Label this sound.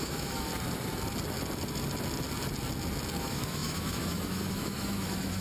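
model airplane motor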